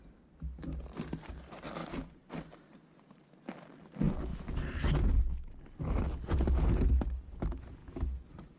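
Rustling, crinkling handling noise close to the microphone as ballistic gelatin blocks are shifted and set down on a table by hand, a camouflage jacket sleeve brushing near the camera. Irregular, with heavier low thumping bumps in the middle stretch.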